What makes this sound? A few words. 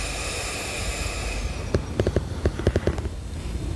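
breathing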